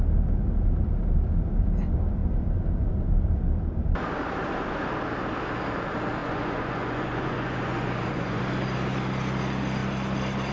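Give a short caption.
Nissan Skyline R33's engine, first idling steadily.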